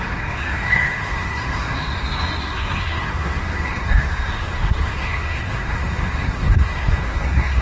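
Wild birds calling faintly: a few short chirps and a brief higher trill over quiet outdoor background noise, with a few soft low thumps, the loudest about three and a half and six and a half seconds in.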